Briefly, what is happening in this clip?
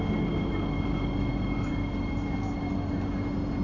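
Inside a Singapore MRT East-West Line train running through a tunnel.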